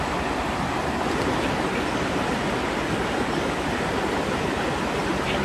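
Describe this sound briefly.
Steady rushing of a forest stream.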